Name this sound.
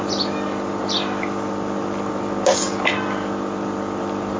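birds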